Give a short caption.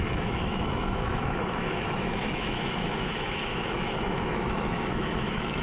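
Steam rotary snowplow at work, its spinning blade wheel chewing through deep snow and throwing it clear while the steam locomotive behind pushes; a steady, unbroken mechanical running noise.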